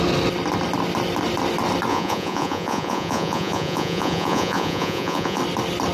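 A steel ladle clinking against a small iron karahi in quick, regular strokes, about four or five a second, as curry is stirred. The strokes start about half a second in and stop near the end, over a steady mechanical hum.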